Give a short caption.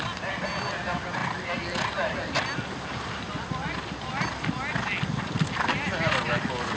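Hoofbeats of a horse cantering on an arena's dirt footing, a quick run of short thuds.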